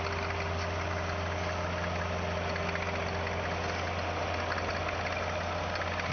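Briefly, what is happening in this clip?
Diesel engines of a Bobcat skid-steer loader and a small tractor idling, a steady low drone, with occasional faint knocks and scrapes of shovels and picks on packed ice.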